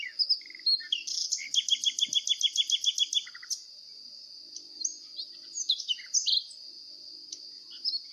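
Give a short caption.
Birds chirping.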